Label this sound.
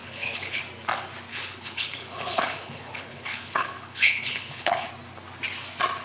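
pickleball paddle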